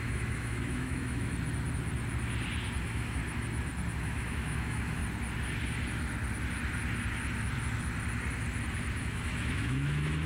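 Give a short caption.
Distant freight train led by two GE AC4400CW diesel-electric locomotives, their V16 diesel engines making a steady low hum.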